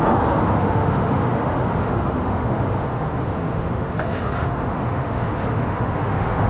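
Steady low background noise, with a couple of faint clinks a little over three and a half seconds in as cooked plums are spooned from a cast iron skillet.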